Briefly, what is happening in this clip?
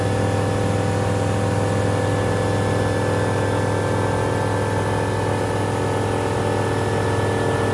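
Flight Design CTLS light-sport airplane's Rotax 912 four-cylinder engine and propeller running steadily in cruise, heard from inside the cabin as a constant hum with a low steady pitch.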